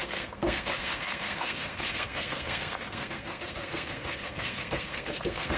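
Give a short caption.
Stencil brush scrubbing paint through a cut stencil onto paper.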